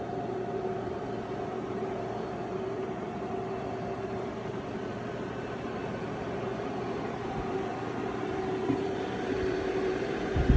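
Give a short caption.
Steady electrical hum with a clear tone from the running cooling fans of a FANUC R-30iB robot controller cabinet, broken by a couple of sharp clicks.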